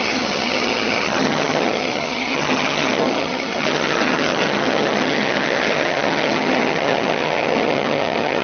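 Jet engine of a jet-powered quad bike running, with two short full-power blasts about one and two and a half seconds in, then a sustained full-power blast from about three and a half seconds in as the quad accelerates away down the track.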